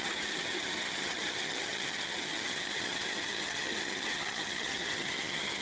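Water pouring over a low weir spillway in a steady, unbroken rush.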